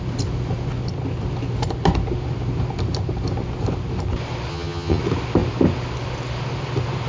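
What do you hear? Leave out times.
Irregular small clicks and taps of hard plastic and metal parts being handled: a 3D-printed plastic chassis fitted to a diecast car body, with small pins pushed in and tiny screws turned with a precision screwdriver. A faint steady hum runs underneath.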